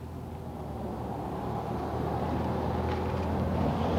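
Low engine rumble of a vehicle growing steadily louder as it approaches.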